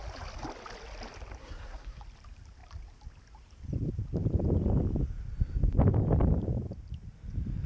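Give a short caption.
A double-bladed kayak paddle stroking through calm water, with the swish and drip of the blades.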